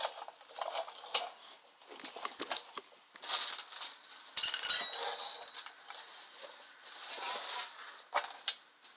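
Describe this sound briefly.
Brake pads and their metal retainer clips clinking and scraping against the caliper bracket as the new pads are test-fitted, dry before greasing.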